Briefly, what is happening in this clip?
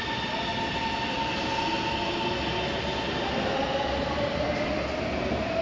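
Hangzhou Metro Line 1 subway train pulling out of the station. Its traction motors give a whine that rises in pitch as it accelerates away, over the rumble of the cars on the track.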